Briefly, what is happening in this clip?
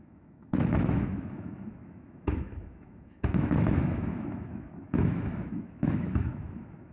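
Aerial firework shells bursting in quick succession.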